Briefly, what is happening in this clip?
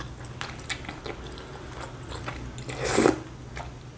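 Close-up eating sounds of wheat noodles (mie ayam): noodles slurped into the mouth and chewed, with a few louder slurps scattered among irregular small chewing noises.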